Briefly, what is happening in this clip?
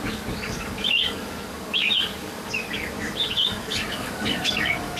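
Red-whiskered bulbuls singing.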